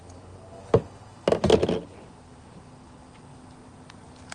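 A meat cleaver knocking against a round wooden chopping block as it chops through a chicken carcass. There is one sharp knock about a second in, then a quick cluster of knocks half a second later.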